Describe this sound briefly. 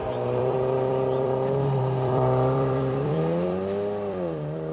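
Audi TT's engine revving up as the car pulls away.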